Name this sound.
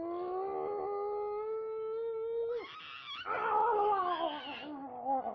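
human voice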